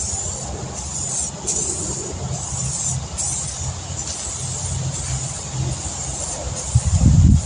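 Aerosol spray-paint can hissing as gloss black paint goes onto a truck fender, in a high hiss that pulses about once a second. A few low thumps come close to the microphone near the end.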